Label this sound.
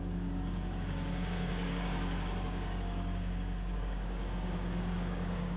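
excavator engine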